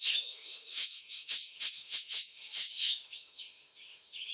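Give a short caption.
Budgerigars chattering.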